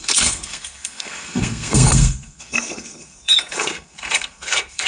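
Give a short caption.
Metal-on-metal clicking, knocking and scraping from a home-made pipe puller being worked to draw an angular-contact spindle bearing into a mini lathe headstock. It includes a long run of rapid small clicks, with louder scraping spells now and then.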